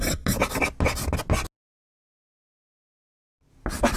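Felt-tip marker writing on a board: a quick run of short scratchy strokes, a pause of about two seconds, then a few more strokes near the end.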